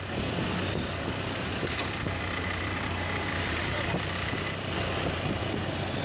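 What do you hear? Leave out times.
Steady engine and road rumble heard from inside a moving bus.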